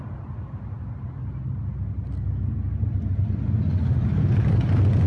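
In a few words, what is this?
vehicle engine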